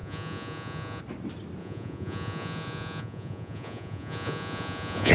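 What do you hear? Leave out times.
Mobile phone on vibrate buzzing with an incoming call.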